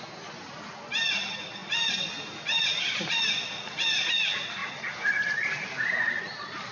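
An animal's high-pitched calls: a run of about six short calls, each rising and falling in pitch, less than a second apart from about half a second in, then a few thinner rising calls in the second half.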